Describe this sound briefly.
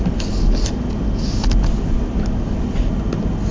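Trading cards being slid into thin clear plastic sleeves and handled on a desk: scattered short plastic rustles and light clicks, with a few soft knocks as cards are set down.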